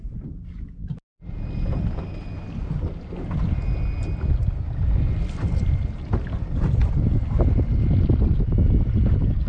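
Wind buffeting the microphone on an open boat at sea, a steady low rumble with a brief break about one and a half seconds in.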